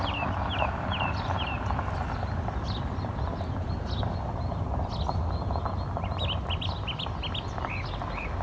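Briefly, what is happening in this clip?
Morning birdsong: many small birds chirping and trilling in short, high calls.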